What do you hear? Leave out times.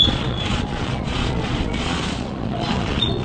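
Paint roller loaded with white paint rubbing over a rough concrete wall in repeated strokes.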